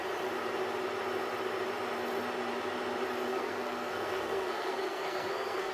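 Geeetech Mizar S FDM 3D printer running a print at its maximum good material throughput: a steady fan hum with stepper motor tones that shift as the print head moves, including a faint high whine that rises slightly about four and a half seconds in.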